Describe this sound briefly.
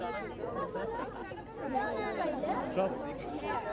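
Indistinct chatter of several people talking at once, with no single voice standing out.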